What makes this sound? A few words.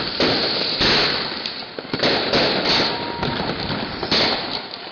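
fireworks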